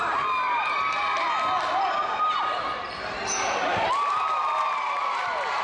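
Basketball bouncing on a hardwood gym floor, with crowd voices and shouting echoing in the gym.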